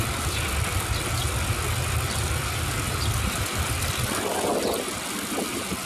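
Wind buffeting the microphone of a camera carried on a moving bicycle: a steady low rumble that eases off for about two seconds midway.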